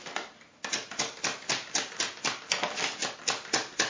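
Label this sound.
playing cards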